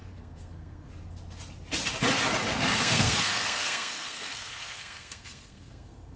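A sudden loud blast about one and a half seconds in, as something pressurised on a flatbed trailer lets go, followed by a rushing hiss of escaping gas or powder that fades out over the next few seconds. A low steady hum runs underneath before the blast.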